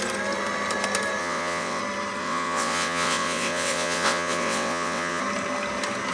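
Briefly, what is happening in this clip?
Endever Sigma 95 slow auger juicer running steadily while pressing pomegranate: an even motor-and-gear hum with scattered sharp clicks.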